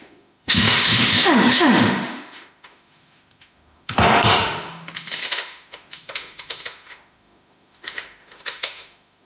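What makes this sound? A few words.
impact wrench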